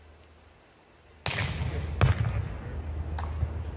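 A volleyball being hit: one sharp smack about two seconds in, and a fainter tap near the end, over a low rumbling outdoor noise that starts suddenly after a near-silent first second and a half.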